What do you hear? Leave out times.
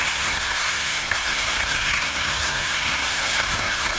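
Saker mini battery-powered chainsaw running steadily while cutting branches, an even high whirring of the chain.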